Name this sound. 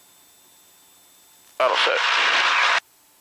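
aircraft radio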